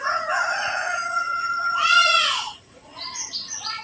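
A rooster crowing once: one long call of about two and a half seconds, held and then ending in a rise-and-fall. A few short, high bird chirps follow near the end.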